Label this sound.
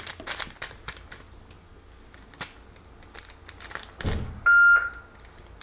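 basket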